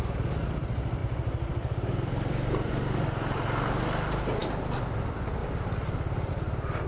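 Bajaj Dominar 400 motorcycle's single-cylinder engine running steadily at low road speed, heard from on the bike as an even pulsing rumble with road and wind noise. Around the middle a truck passes close by, adding to the noise.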